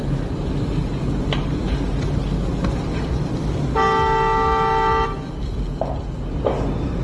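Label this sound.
vehicle horn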